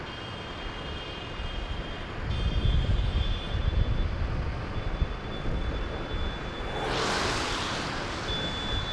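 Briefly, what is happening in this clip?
A column of tractors driving past on the road, their diesel engines and tyres making a steady traffic noise. High beeping and horn tones come and go throughout.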